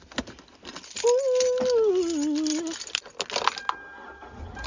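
Keys jangling and clothing rustling in a car's front seat, with many small clicks and knocks. A brief falling hum sounds in the middle. Near the end a thin steady chime tone comes in, along with a low rumble.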